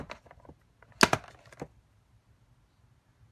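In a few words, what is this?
marker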